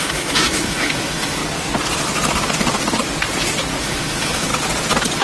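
Light, scattered clicks and taps of fingers handling a small plastic-cased power supply and picking at its rubber feet, about half a dozen sharp ticks spread over a few seconds.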